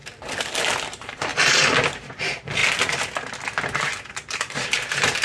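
Small plastic jewelry packets crinkling and rustling as they are handled, in an irregular run of crackles with the loudest stretch about one and a half seconds in.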